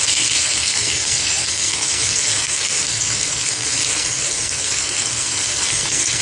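Chicken pieces frying in ghee on a ridged grill pan: a steady sizzle as water-thinned food colour is brushed onto the hot meat.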